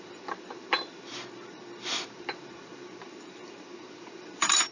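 Small clicks and two soft swishes of parts and tools being handled, then a louder metallic clatter with a brief ring near the end, over a low steady hum.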